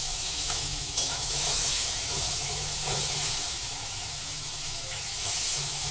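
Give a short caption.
Food frying in a steel wok, a steady hiss of sizzling that swells a few times as it is stirred with a spatula.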